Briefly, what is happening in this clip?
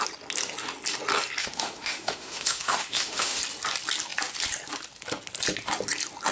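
Crisp battered fried chicken being bitten and chewed, crunching and smacking.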